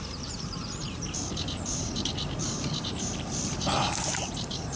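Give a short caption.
Several songbirds chirping and singing over a steady low rumble.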